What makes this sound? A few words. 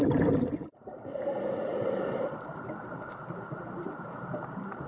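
boat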